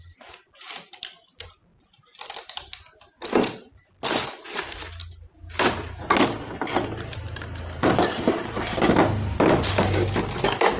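Plastic bag crinkling and rustling as it is handled, with a few sharp knocks, louder and busier from about four seconds in.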